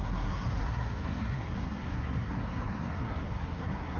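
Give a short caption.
Steady outdoor rumble of engine and traffic noise.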